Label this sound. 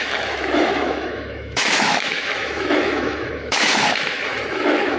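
pistol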